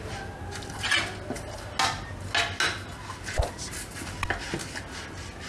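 A metal cake tin being greased with ghee using a silicone brush: a handful of scattered light clicks and knocks of brush and tin, the loudest about three and a half seconds in.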